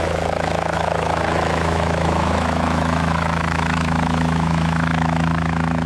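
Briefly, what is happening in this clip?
Close-range twin-turbine helicopters: a Bell 427 running on the pad with its rotors turning, a steady rotor hum under turbine noise.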